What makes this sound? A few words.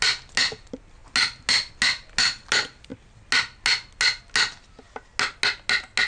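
chisel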